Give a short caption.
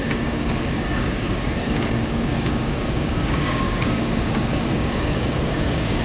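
Haitian injection molding machine running through its cycle.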